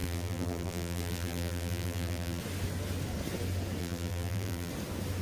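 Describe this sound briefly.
A motor launch running steadily at speed: a constant low engine drone, with water rushing along the hull and wind buffeting the microphone.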